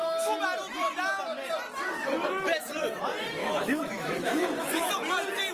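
Several men's voices talking over one another in a packed crowd: loud, continuous chatter with no one voice standing clear.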